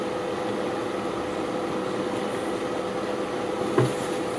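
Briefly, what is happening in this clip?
Steady hum of a 4x4's engine idling, heard from inside the cabin.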